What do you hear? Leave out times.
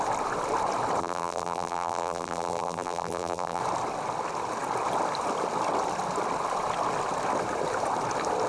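Mountain stream water running and gurgling over a rocky bed, a steady rush.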